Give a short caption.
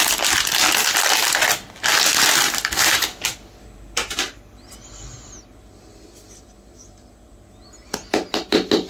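Plastic-foil Magnum ice cream wrapper torn open and crinkled by hands.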